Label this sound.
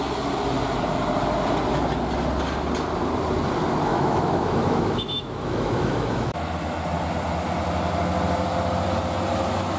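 truck engine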